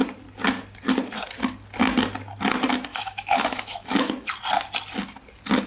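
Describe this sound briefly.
A person biting and chewing hard clear ice cubes.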